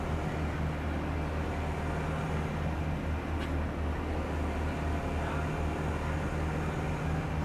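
Steady engine drone and road noise heard inside a bus's cabin as it drives along at an even pace.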